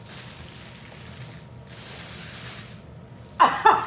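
Soft, even rustling, then near the end a few short, high-pitched excited squeals from a woman's voice.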